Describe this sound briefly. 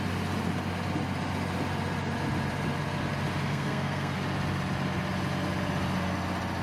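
Diesel engine of a crawler excavator running steadily at a constant speed.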